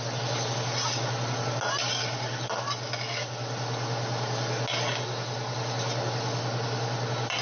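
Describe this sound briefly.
Metal spatula scraping and clinking against a stainless steel frying pan as vegetables are lifted out, with the oil sizzling in the pan.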